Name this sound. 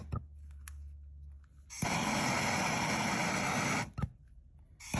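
gas torch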